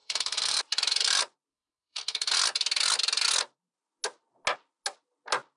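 Small magnetic balls clicking against each other as rows of them are laid and snapped onto a magnet-ball model: two dense runs of rapid metallic clicking, each over a second long, then five single sharp clicks as balls snap into place.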